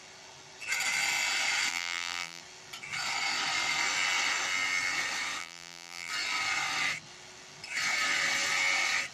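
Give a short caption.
Bosch GWS 8-100 CE angle grinder cutting into a clamped metal strip in repeated passes.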